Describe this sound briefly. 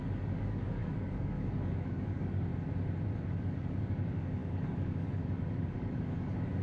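Valtra 154e tractor's diesel engine running steadily at working revs, driving the hydraulics of the rear-mounted Kesla crane as it loads, heard from inside the cab as a constant low drone.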